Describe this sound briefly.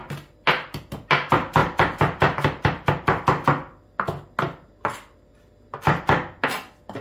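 Chef's knife chopping fresh mint and coriander on a plastic chopping board.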